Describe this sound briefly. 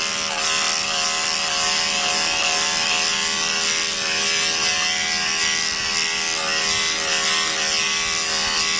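Electric dog grooming clippers with a 5 blade running steadily, shaving a Maltese's matted coat down short.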